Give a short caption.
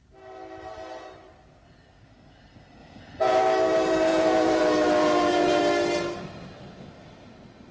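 Norfolk Southern locomotive horn on lead unit NS 9-1-1.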